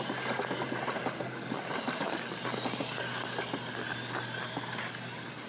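Footsteps on a lawn scattered with dry leaves, with small rustles and clicks, over a faint steady outdoor hiss and a low steady hum.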